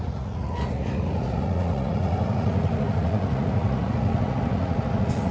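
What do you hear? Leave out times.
Diesel locomotive engine running close by, a steady low throb, with railcars rolling on the rails and a few brief high squeaks.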